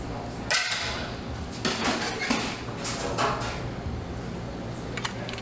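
Kitchen clatter: a sharp knock about a second in, then a few bumps and scrapes and some light clicks near the end, over a steady low hum.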